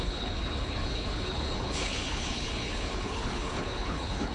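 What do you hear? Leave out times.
Southern Railway 630, a 2-8-0 steam locomotive, is heard working with a heavy rumble and hiss.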